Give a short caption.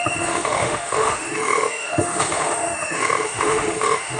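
Electric hand mixer running at low speed, its beaters churning thick cake batter in a plastic bowl to mix in freshly added flour. The motor sound rises and falls unevenly as the beaters move through the batter.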